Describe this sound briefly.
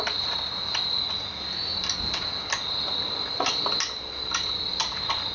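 Crickets chirring in a steady high trill, with scattered sharp metal clicks and taps from a small hand tool working the bolts on the compressor's head.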